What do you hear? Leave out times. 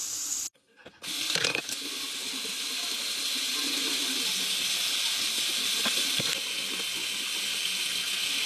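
Tap water running steadily into a bathroom sink.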